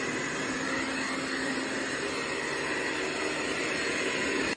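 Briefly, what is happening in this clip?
Robot vacuum cleaner running with a steady whirring hiss.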